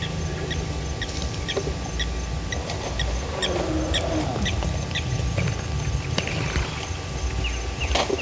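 Waterhole ambience: wild birds calling with many short chirps and a few brief sweeping calls, over a steady low rumble.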